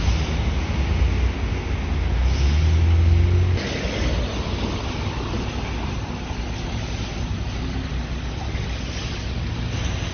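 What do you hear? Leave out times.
Road traffic on a busy street.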